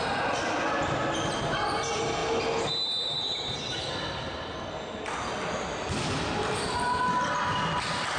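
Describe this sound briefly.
Echoing sports-hall sound during a volleyball match: players' voices and calls, ball bounces and shoe squeaks on the court floor.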